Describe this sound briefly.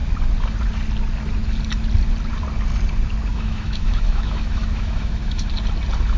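Kayak paddling on open water: light splashes and drips from the paddle blades come as small scattered ticks over a steady low rumble.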